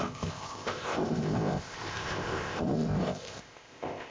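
Car engine starting up and running with a low rumble over a steady hiss, with a couple of knocks in the first second; the sound cuts off abruptly shortly before the end.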